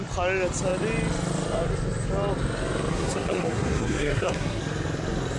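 A person talking in short phrases over a steady low engine rumble.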